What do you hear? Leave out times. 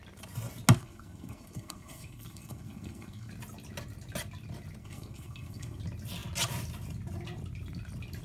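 Siberian kittens suckling at their mother, a scatter of small wet clicks and smacks.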